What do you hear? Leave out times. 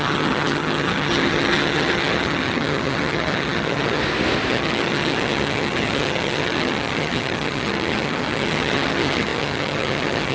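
Large Cock-brand Rang Baraat fountain firework (anar) burning: a loud, steady rushing hiss of spraying sparks.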